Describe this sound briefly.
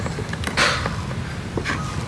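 Handling sounds as a red plastic plate and a kitchen knife are set down on a slatted bamboo table.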